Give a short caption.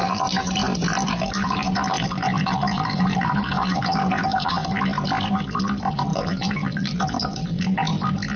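Water dripping and trickling steadily, a nature water-sound recording, with many small drips throughout.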